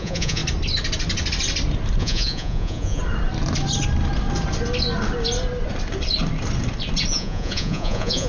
Ghandruk, Nepal - Morning
Birds and people getting ready in the morning in a small mountain village. Recording with Zoom H5.
4 April 2019